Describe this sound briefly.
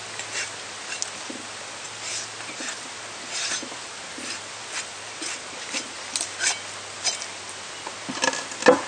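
Knife chopping on a wooden cutting board.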